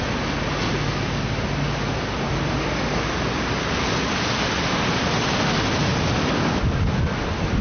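Ocean surf breaking and wind rushing, with wind buffeting the microphone. About six and a half seconds in, the hiss drops away suddenly and a low, gusty wind rumble takes over.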